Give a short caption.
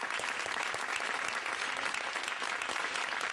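Audience applauding.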